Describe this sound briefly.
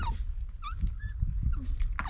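A dog whining in short, wavering, high cries, with a few sharp knocks among them.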